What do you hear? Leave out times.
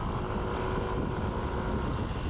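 Yamaha SMAX 155 maxi-scooter's single-cylinder engine running at road speed, with wind and road noise.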